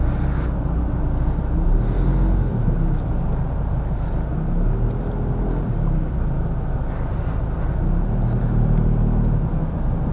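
Renault Clio 1.5 dCi four-cylinder turbodiesel heard from inside the cabin while driving slowly: a steady, low engine and road rumble.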